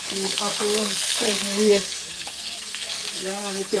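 Food sizzling in hot oil, a hiss that is loudest in the first half, with a voice talking over it.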